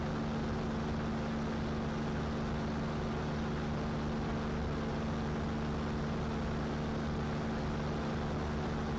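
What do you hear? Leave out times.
Quicksilver Sport 2S ultralight's engine and pusher propeller running at a steady cruise in flight, loud and unchanging. A hum of several held tones sits over a rushing noise, heard from a small camera mounted under the airframe.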